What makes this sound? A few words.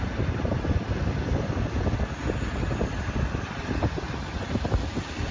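wind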